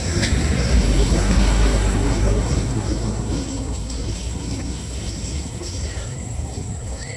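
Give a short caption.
Rural outdoor ambience: a steady high-pitched insect drone.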